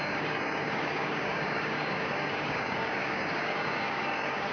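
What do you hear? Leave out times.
Homag KL 26 Optimat edgebanding machine running: a steady, even mechanical rush with a few faint steady hum tones, unchanging throughout.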